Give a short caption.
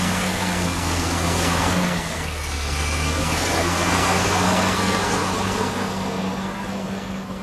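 Heavy earthmoving equipment's diesel engine running steadily under load.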